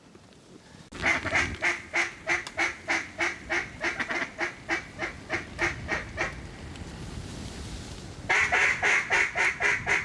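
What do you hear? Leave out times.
Hand-blown duck calls sounding long runs of fast, repeated quacks, broken by short pauses. They are calling to ducks flying overhead to draw them in.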